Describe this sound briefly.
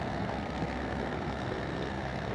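BMW G650GS single-cylinder motorcycle engine running at road speed under heavy wind and road noise on the bike's microphone.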